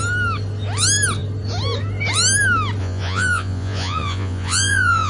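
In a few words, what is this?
kitten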